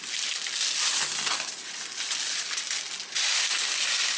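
Tissue-paper wrapping rustling and crinkling as a package is untied and handled, with dense small crackles; it gets louder about three and a half seconds in as the paper is pulled open.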